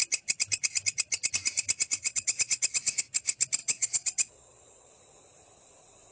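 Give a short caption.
Walang kecek katydid stridulating: a fast, even train of ticks.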